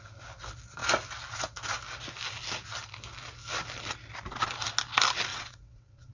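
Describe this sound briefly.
Hard plastic blister packaging of a padlock crackling and crinkling as it is handled, with irregular clicks and scrapes.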